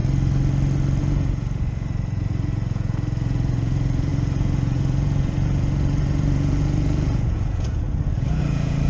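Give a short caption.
Keeway Superlight 125 motorcycle engine running while being ridden, its pitch shifting with throttle and gear changes.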